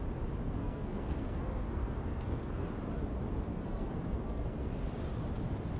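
Steady wind rumble on a cyclist's camera microphone while riding, with city street traffic mixed in.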